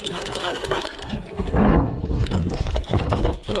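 Wind gusting on the microphone as a low rumble, much louder from about halfway through, with faint voices in the background.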